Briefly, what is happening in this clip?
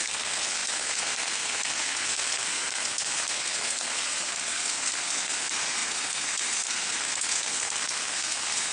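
Steady rain falling in a garden: a constant hiss with a dense patter of separate drops hitting.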